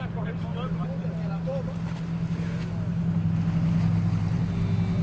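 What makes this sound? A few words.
boat engine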